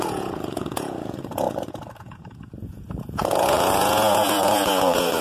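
Stihl 041AV two-stroke chainsaw running: its revs die away to a low, uneven idle, then about three and a half seconds in the throttle opens and it revs up sharply and keeps running at high revs, the pitch wavering.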